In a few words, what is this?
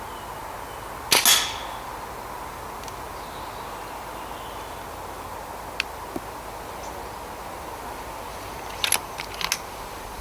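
air rifle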